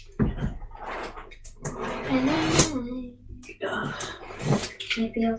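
Low murmured voices with soft rustling and handling noise, as a cardboard snack box is picked up.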